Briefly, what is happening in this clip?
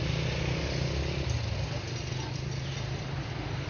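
A motor engine running steadily with a low hum over a constant hiss.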